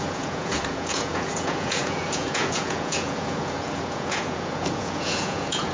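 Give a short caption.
Yu-Gi-Oh! trading cards handled on a tabletop: about a dozen light, irregular clicks and taps as cards are picked up, laid down and moved.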